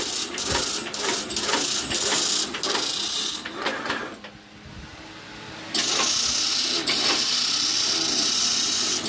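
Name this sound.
incense stick machine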